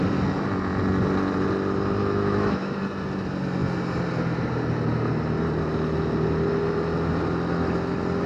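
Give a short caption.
Honda CB300R's 286 cc single-cylinder engine accelerating hard through the gears.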